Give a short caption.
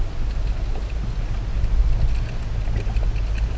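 Low, steady muffled water rumble picked up by an action camera held underwater in its waterproof housing.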